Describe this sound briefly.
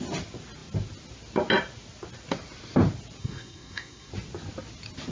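Hand tools being handled on a wooden workbench: a few scattered knocks and clinks.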